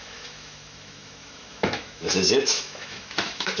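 Low room tone, then a single sharp click about two seconds in, followed by a man's voice in short snatches and a few lighter clicks.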